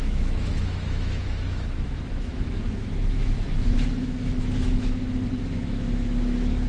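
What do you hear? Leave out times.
A Stagecoach London bus's diesel engine running as the bus drives, heard from inside the saloon, with a burst turbo exhaust.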